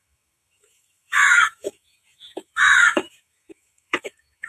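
A crow cawing: two harsh caws about a second and a half apart, with a third starting at the very end, and a few light clicks in between.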